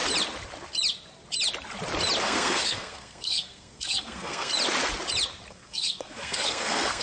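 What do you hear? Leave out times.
Paddle strokes in water.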